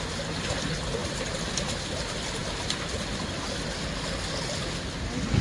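Mountain stream running under and between ice and rocks: a steady rush of water. A low rumble comes in near the end.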